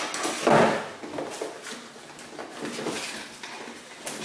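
Cardboard memory-kit retail box being handled and opened on a stone counter: one sharp knock under a second in, the loudest sound, then soft sliding and rubbing of cardboard with small clicks, and a short click near the end.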